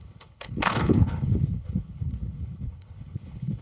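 Low, uneven rumbling on the microphone, typical of wind or handling noise on a handheld camera, opening with a brief rush about a second in. A few faint clicks come just before it.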